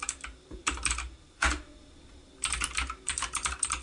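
Computer keyboard typing: faint short runs of keystrokes, with one sharper, louder key press about one and a half seconds in, then a longer run of keystrokes near the end.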